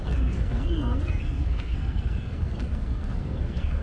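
Outdoor park ambience: a steady low rumble with short chirps of birds in the trees. A person's voice rises and falls in pitch for about a second near the start, with no clear words.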